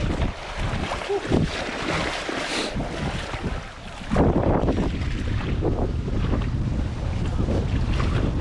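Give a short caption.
Wind buffeting the microphone over the rush of a shallow, flowing stream.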